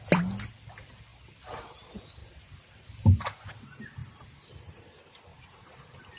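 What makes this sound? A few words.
insects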